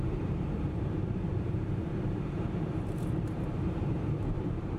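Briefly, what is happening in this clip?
Steady engine and tyre noise of a car driving along a paved road, heard from inside the cabin as a constant low rumble.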